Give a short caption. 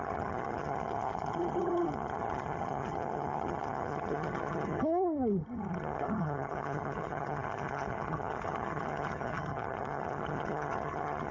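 Steady underwater hum and hiss picked up by a submerged camera. A few short, muffled vocal squeals from a snorkeler through the snorkel break in.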